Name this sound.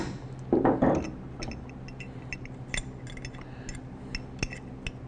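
metal parts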